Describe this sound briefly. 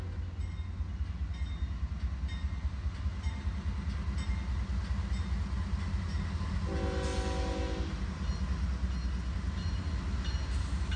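Norfolk Southern diesel freight locomotives sounding their air horns.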